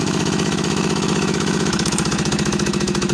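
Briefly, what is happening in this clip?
Peter 16 HP single-cylinder diesel engine running steadily.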